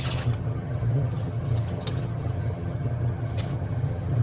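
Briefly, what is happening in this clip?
A steady low hum throughout, with scattered crinkling and rustling of packaging as a newly delivered item is unwrapped and handled.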